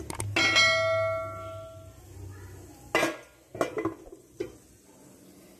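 Steel kitchen utensils clattering during cooking: a couple of light clicks, then a clang as a metal vessel rings out about half a second in and dies away over a second or so. Several sharper knocks and clinks follow.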